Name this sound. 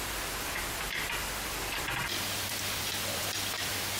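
small parts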